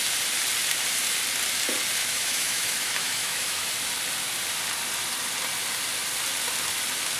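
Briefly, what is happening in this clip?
Vegetables sizzling steadily as they fry in a frying pan, with a spatula stirring them and tapping the pan a few times.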